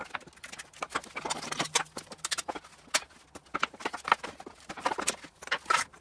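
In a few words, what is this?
circular saw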